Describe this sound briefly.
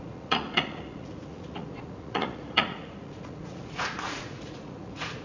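Combination wrench clinking against the jam nut on an outer tie rod end as the nut is tightened: about eight short, sharp metallic clicks, spaced irregularly.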